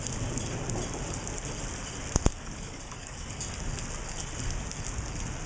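Steady rain, with scattered drop clicks. One sharp click about two seconds in is the loudest thing.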